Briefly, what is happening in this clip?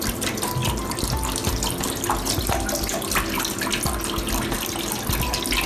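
Hydrogen peroxide poured from a bottle in a steady stream, splashing into a clear plastic tub already holding liquid.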